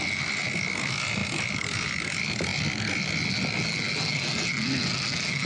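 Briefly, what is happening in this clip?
Outboard motor running at a steady speed, a rough low drone under a steady high whine, with water and wind noise from the moving boat.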